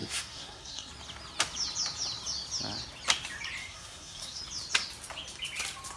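Birdsong: short quick runs of high, falling notes, the clearest about one and a half seconds in, with a few sharp clicks in between.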